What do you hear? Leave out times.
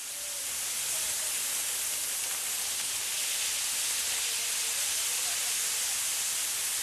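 Maltese ground-firework wheels spinning, their burning fountains giving a loud, steady hiss.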